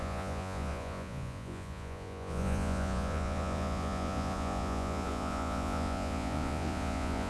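Diesel engines of JCB backhoe loaders running as they drive through muddy floodwater, with water splashing from the wheels. About two and a half seconds in, the engine sound gets louder.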